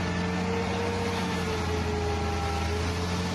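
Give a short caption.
Tata tipper truck's diesel engine running steadily while the raised bed tips out its load of sand, with a deep hum and a whine that slowly drops in pitch.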